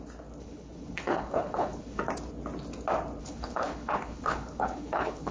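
Wooden spoon stirring thick batter with minced pork in a glass bowl: a run of short wet strokes, about two or three a second, starting about a second in.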